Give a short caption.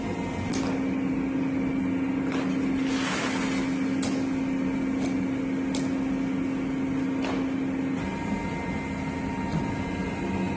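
Plastic crushing and milling machine for PVC/WPC foam board running steadily: a constant motor hum over a rushing noise.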